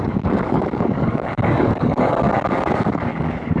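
Wind rushing over a helmet-mounted microphone, with the Triumph Tiger 800 XRX's three-cylinder engine running underneath at road speed.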